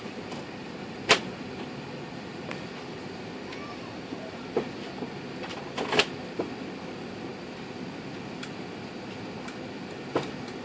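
Cabin noise inside an Airbus A380 taxiing on the ground: a steady rumble and hiss, broken by scattered sharp clicks and knocks, the loudest about a second in and again about six seconds in.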